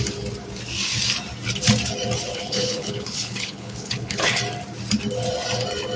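Rubber-gloved hand squeezing a sponge packed with damp powdered detergent: faint crackling, crunching squish in several short bursts as the powder is pressed out.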